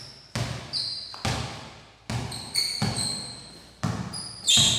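Basketball dribbled hard on a tiled floor in a bare room: about nine bounces at an uneven, stop-and-go pace, each ringing out with an echo.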